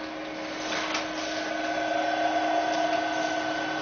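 Wrapping motor of an ST-10 button wrapping and knotting machine running in its motor test mode: a steady mechanical hum with a few steady tones, getting a little louder about one and a half seconds in.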